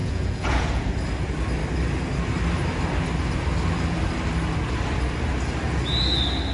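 A team of draft horses pulling a weighted pulling machine across the dirt arena floor: a steady low rumble with hoof steps, growing louder about half a second in. A brief high squeal comes near the end.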